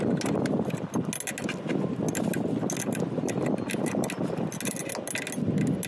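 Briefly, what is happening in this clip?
Steel spanners clicking and clinking on the bolt of a sprocket press tool as it is turned, pressing a new timing-chain sprocket onto the crankshaft. The clicks come in irregular clusters with short gaps.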